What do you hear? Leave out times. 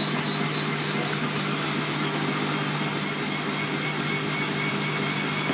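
Bosch WFF2000 washing machine spinning up: the drum motor's whine climbs slowly and steadily in pitch over a steady low hum as the drum gathers speed. The load of towels is out of balance.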